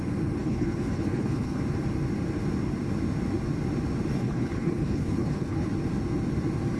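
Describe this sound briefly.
Steady cabin noise inside a Boeing 737-800 with its CFM56 turbofan engines running: a constant low rumble of engine and airflow, with a faint high whine above it.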